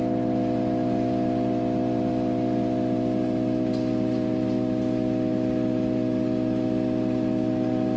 Sound effects > Other mechanisms, engines, machines
Various machines, mechanisms, motors and devices, exploratorium recording project zoom F3/immersive soundscapes ORTF